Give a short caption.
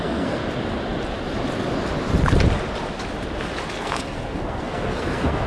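Wind on the microphone over surf on a sandy beach, broken by scattered knocks and scrapes of a metal sand scoop digging in wet sand and a few dull thumps as a boot treads the hole back in.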